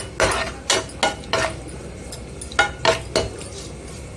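Metal spoon clinking and scraping against a cooking pan while stirring raisins frying in it: a quick run of knocks in the first second and a half, a pause, then three more around three seconds in.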